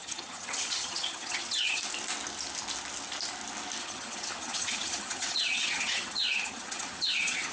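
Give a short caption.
Potato-stuffed bread balls deep-frying in hot oil in a kadhai: a loud, steady sizzle that breaks out as they drop into the oil.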